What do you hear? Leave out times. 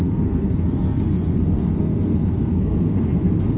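Steady, low cabin noise inside a Boeing 737 MAX 9 climbing after takeoff: its CFM LEAP-1B turbofans at climb power and the rush of air along the fuselage, heard through the cabin wall.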